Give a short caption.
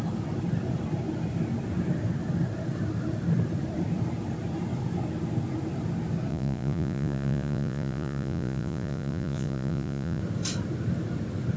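Jet airliner cabin noise during the climb after takeoff: engines and rushing air heard from inside the cabin as a low, steady drone.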